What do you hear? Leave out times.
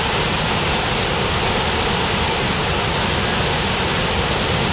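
Steady rushing roar of water pouring over Brooks Falls, spread evenly from low to high.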